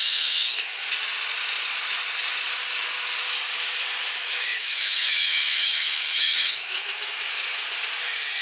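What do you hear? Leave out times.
Angle grinder with a cutting disc grinding through the copper windings of an air conditioner motor's stator. Its high whine sags in pitch each time the disc bites into the metal and climbs back as the load eases, over and over, under a steady gritty cutting hiss.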